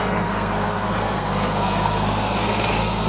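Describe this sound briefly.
Massey Ferguson diesel tractor engines running hard under heavy load, pulling a trolley piled with sugarcane.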